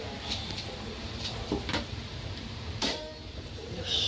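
Kitchen handling noise over a low steady hum: a few faint ticks and two sharp clicks, about two and three seconds in, the second louder and ringing briefly.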